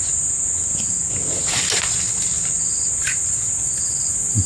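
Steady, high-pitched chirring of insects such as crickets or cicadas in streamside vegetation, with a single sharp click about two seconds in.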